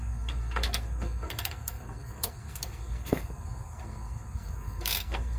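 Ratchet wrench with a 13 mm socket clicking in short, irregular runs as a bolt holding a wiring loom to a truck frame is turned out.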